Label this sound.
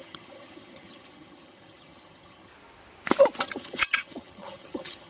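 rustling leaves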